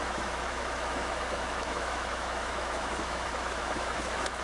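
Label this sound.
ambient noise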